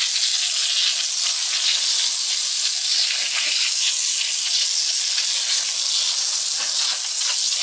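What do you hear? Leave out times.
Water jet from a garden-hose sweeper nozzle spraying onto a brick wall: a steady hiss.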